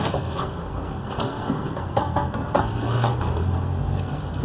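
Soft handling noises of a cardboard box being opened: a few light taps and scrapes as the lid is lifted. A short rising sound comes near the end.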